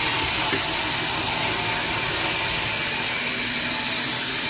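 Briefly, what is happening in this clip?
Vertical band sawmill blade cutting through a teak log with a loud, steady, high-pitched squeal.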